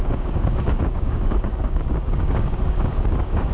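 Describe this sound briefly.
Wind buffeting the microphone of a bass boat running at speed, with the boat's engine and water noise underneath.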